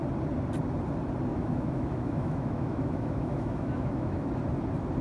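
Steady low drone of an airliner heard inside the passenger cabin, with a single brief click about a second in.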